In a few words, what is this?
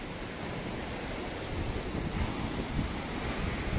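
ocean waves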